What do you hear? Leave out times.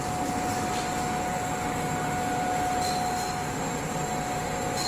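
M370 label finishing machine running with its web moving over the rollers.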